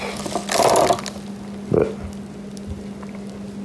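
A brief rustle of plastic packaging about a second in as a valve spring is lifted out of its bubble-wrapped box, over a faint steady hum.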